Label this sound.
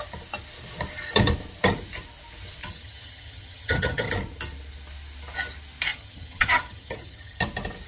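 spatula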